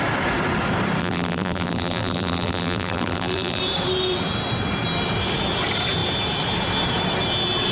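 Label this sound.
street traffic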